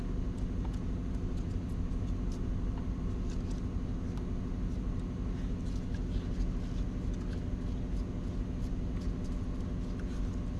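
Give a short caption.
Steady low mechanical hum with several held tones, with a few faint clicks and taps of metal as a gear-driven assembly is worked loose and lifted off the bottom end of a Toyota 2AR-FE engine block.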